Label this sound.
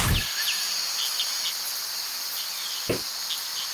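cricket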